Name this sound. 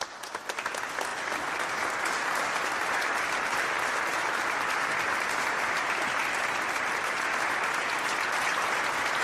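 applause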